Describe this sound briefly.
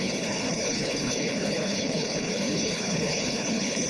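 Portable camping gas stove burning with a steady hiss under an aluminium pot of bubbling liquid, with a few light taps of a wooden spatula against the pot.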